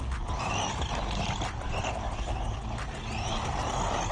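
Electric motor of a Bonzai Jubatus 1/14 scale RC buggy whining up and down in pitch as the throttle is worked, with its tyres scrabbling for grip on packed dirt while it slides about. Short clicks are scattered through it.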